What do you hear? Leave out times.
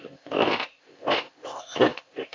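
A person biting into and chewing a piece of coloured moulded ice, crunching it between the teeth.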